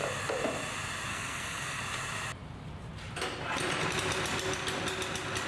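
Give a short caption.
6.5 hp Powerfist Honda-clone single-cylinder OHV engine running on a go-kart fitted with a torque converter.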